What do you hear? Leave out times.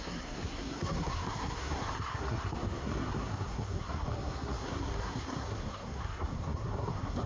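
Small waves washing up over sand at the shoreline and draining back.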